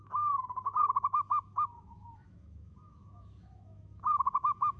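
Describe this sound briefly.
Zebra dove (Indonesian local perkutut) singing.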